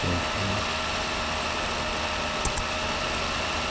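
Steady background hum and hiss. It opens with a brief snatch of a voice, and two quick clicks come close together near the end of the third second.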